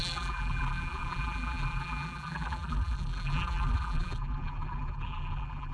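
Honda 300 Fourtrax ATV's single-cylinder four-stroke engine running while riding, heard from the handlebar-mounted camera. The sound is steady, with a strong low hum and a haze of noise, and turns duller and fades a little in the last seconds.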